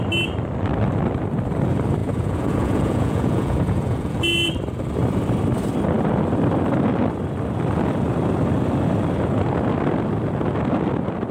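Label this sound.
motorcycle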